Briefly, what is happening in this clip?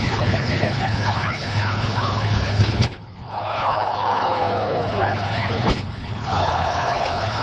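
Demolition-derby school bus engines running in a steady low rumble, with a crowd's voices shouting and calling over them.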